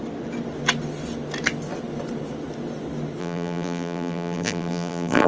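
Small craft scissors snipping paper, a few separate soft snips with pauses between them. A short, louder knock comes near the end.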